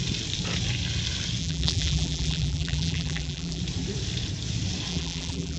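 Water spraying from a garden hose onto a water buffalo and the wet concrete around it: a steady hiss, with one sharp click a little over one and a half seconds in.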